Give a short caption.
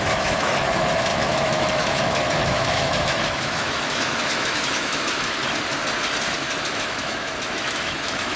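John Deere 6110 tractor running with an International Harvester 440 baler and McConnel bale packer working behind it, a steady machine hum with occasional clanks from the baling and packing mechanism.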